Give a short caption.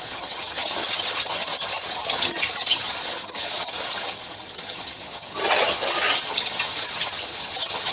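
Flour-and-cornstarch-coated chicken wings deep-frying in oil at about 350–375°F in a carbon-steel wok.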